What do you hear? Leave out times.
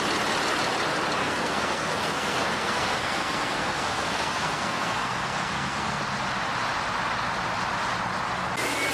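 Heavy articulated lorries' diesel engines and tyres passing close by, mixed with car traffic.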